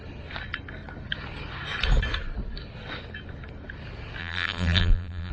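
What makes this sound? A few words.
waves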